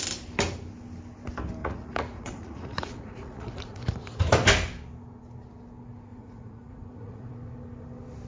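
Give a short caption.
Hotel room door being opened and closed, with handling noises.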